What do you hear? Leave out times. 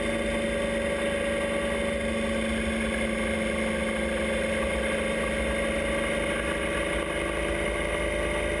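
Motorcycle engine of a sidecar outfit running steadily at road speed, its pitch drifting slowly up and down, with a constant low wind rumble on the microphone.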